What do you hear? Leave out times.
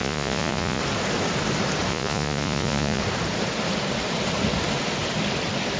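Shallow stream water rushing and splashing over rocks and a low stepped weir.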